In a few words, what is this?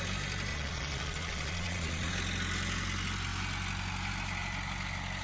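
bulldozer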